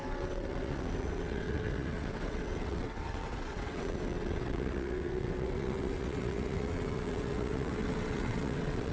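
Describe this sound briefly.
Sport motorcycle engine running at highway speed under heavy wind rush, its steady drone creeping up in pitch as the bike gains speed.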